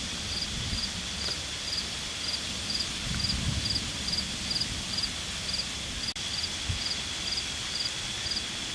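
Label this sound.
cricket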